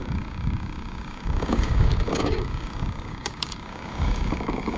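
Wind buffeting the microphone, with a few sharp clicks and rattles from fishing tools and the landing net being handled.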